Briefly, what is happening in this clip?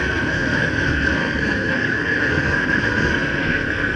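Kawasaki Ninja 300's parallel-twin engine running under way in traffic, with rushing wind and road noise. A high steady whine runs throughout.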